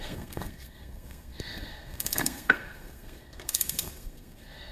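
Ratchet head of a click-type inch-pound torque wrench clicking in two quick runs, a little past two seconds in and again near four seconds, with one louder sharp click between them, as cylinder head nuts are being tightened.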